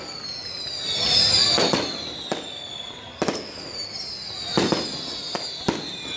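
Aerial fireworks going off in a string of sharp bangs at irregular intervals, with high whistles falling in pitch between them.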